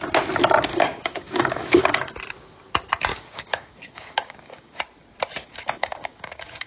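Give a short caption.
Rummaging through a cupboard and shelves for a battery.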